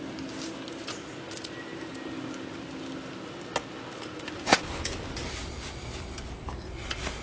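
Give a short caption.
Hot forged steel held in blacksmith's tongs, rubbed on a lump of wax and wiped with a rag on the anvil face: light clicks and scrapes of steel and tongs on the anvil, with scattered rubbing scuffs.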